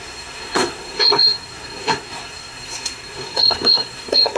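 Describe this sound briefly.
Gel-polish nail curing lamp beeping.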